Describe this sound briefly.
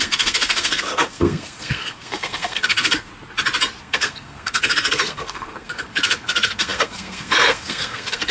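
Hand-carving chisel scraping into Welsh slate in many short, repeated strokes as letters are cut, with a few sharp clicks among them.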